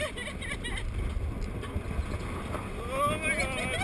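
Tilt-A-Whirl car spinning on its platform, with a steady low rumble and wind buffeting the microphone. Riders' voices cut through, with a rising, wavering whoop near the end.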